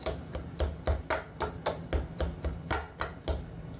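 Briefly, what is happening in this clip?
Metal fork repeatedly jabbing raw pork in a bowl of marinade to tenderize it.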